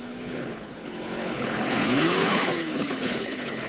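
Car engine sounds from an action film playing on a television: an engine revving up and falling away, loudest about two seconds in, over a noisy background.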